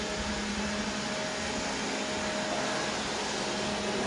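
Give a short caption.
Xiaomi robot vacuum cleaner's suction fan running with a steady whir and faint hum as it starts cleaning and pulls away from its dock.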